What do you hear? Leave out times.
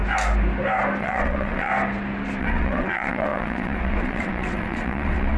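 A dog whining and yipping in many short bursts, with a metal fork clinking on a plate and a steady low hum underneath.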